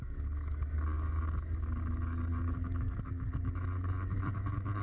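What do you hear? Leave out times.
Motorcycle engine running at road speed close to the microphone, its pitch climbing and dropping several times as the bike speeds up, changes gear and slows, over a steady rush of wind noise.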